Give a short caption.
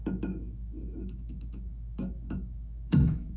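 A scattering of light clicks and taps from handling a shower mixing valve's spring-loaded check valve.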